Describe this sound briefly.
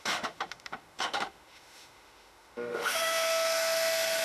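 Small 5-ton electric hydraulic log splitter.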